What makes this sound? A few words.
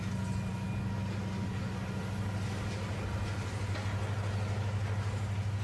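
train horn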